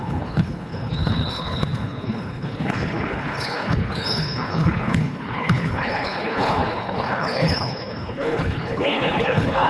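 Basketball being dribbled on a hardwood gym floor, with sneakers squeaking in short high chirps and voices calling around the court.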